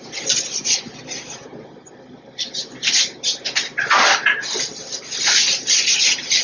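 Light kitchen handling noises: a run of brief rustles and soft knocks, with one louder clatter about four seconds in.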